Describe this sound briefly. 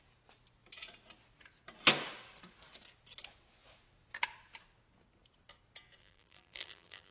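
Steel exhaust springs being pried off a snowmobile muffler with a spring puller.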